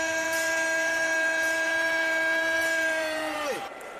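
A single steady tone with a clear pitch, held for several seconds, then sliding down in pitch and stopping just before the end.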